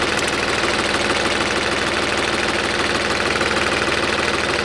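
Diesel tractor engine idling steadily, heard up close in the open engine bay, with an even, rapid beat of its firing.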